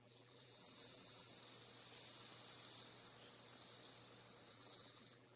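Male Japanese bell cricket (suzumushi) singing, its raised forewings rubbing together: one high, steady ringing trill that starts about half a second in and stops abruptly near the end.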